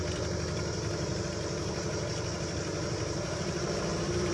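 Small boat's outboard motor running steadily, with an even, unchanging engine note.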